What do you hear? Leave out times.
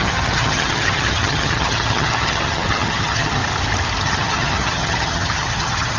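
Small pond waterfall splashing and trickling steadily into the pool.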